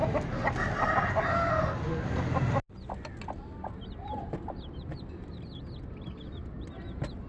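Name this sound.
chicken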